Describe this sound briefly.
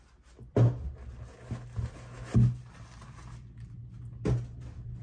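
Shoebox packaging being opened and handled. Paper rustles and crinkles in several long stretches, broken by a handful of sharp knocks and thunks.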